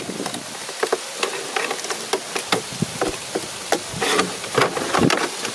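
Scissors cutting into a thin clear plastic water bottle: a run of irregular snips and plastic crackles, busiest and loudest toward the second half.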